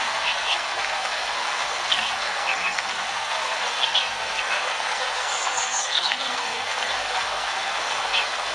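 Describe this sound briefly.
A steady rushing noise like a flowing stream, with short high bird chirps scattered through it, a few in quick clusters.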